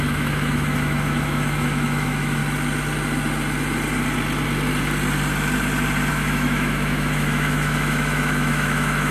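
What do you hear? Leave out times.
LS G3033H compact tractor's diesel engine running steadily at a constant speed while the tractor pushes a shed with its front loader bucket.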